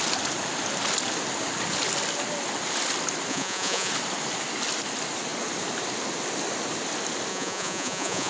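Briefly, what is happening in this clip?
Kabini river in flood rushing past and over a low bridge, a steady wash of moving water.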